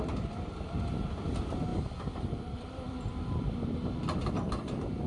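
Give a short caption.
Cat 320 hydraulic excavator working: its diesel engine and hydraulics run steadily under load while the steel bucket digs through dirt and stones, with a few sharp knocks and scrapes from the bucket on rock.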